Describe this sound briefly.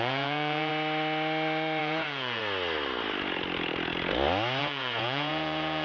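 Stihl 460 Magnum two-stroke chainsaw sawing into the trunk of a hung-up tree. The throttle is opened and let off again and again.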